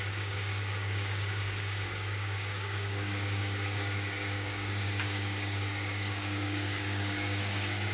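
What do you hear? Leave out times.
Hotpoint washing machine's drain pump humming steadily as it pumps out foam-laden water: the machine is in suds lock, clearing excess suds.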